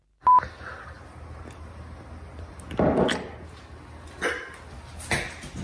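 A short beep, then a boy gagging and coughing with his hand over his mouth: one loud heave about two and a half seconds in, then several smaller ones near the end.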